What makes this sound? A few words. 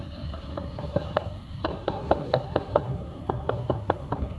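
mallet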